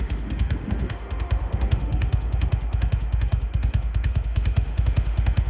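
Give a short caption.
1997 Harley-Davidson Fat Boy's 1340 cc Evolution V-twin running on its stock mufflers.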